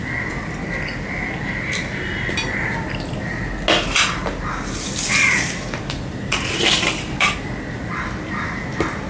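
Stainless steel plates and bowls clanking and scraping on a tabletop as they are moved about. There are a couple of sharp clanks about four seconds in and a cluster more a few seconds later.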